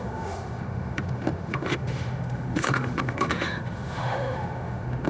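A few sharp plastic clicks and knocks as bubble wands are handled and tapped against a plastic bubble tub, over a steady low hum.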